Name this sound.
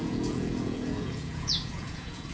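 bird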